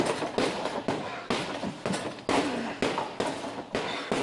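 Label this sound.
punching bag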